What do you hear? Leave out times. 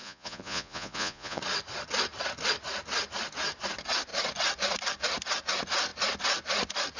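Wooden frame saw (bucksaw) cutting through a dry fallen log in fast, even back-and-forth strokes.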